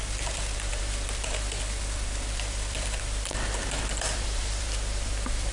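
Computer keyboard typing a username and password: a run of light key clicks, with two louder clicks about three and a half and four seconds in, over a low steady hum.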